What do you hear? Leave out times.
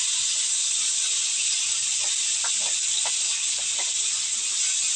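Food sizzling steadily in a wok, with a spatula scraping and clinking against the pan a few times.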